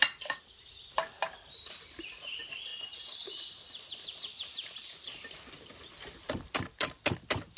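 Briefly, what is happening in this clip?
Steel wire whisk beating eggs in a glass bowl.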